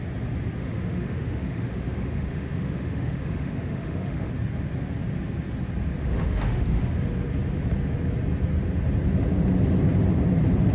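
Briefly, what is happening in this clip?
Cabin noise of a Boeing 787-8 airliner on short final: a steady rush of airflow and engine noise with a faint wavering tone.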